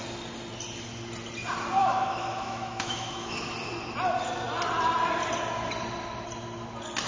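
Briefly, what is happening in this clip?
Badminton rackets striking a shuttlecock during a rally.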